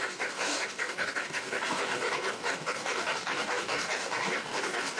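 Dark shading pencil scratching on drawing paper in rapid back-and-forth shading strokes, about six a second.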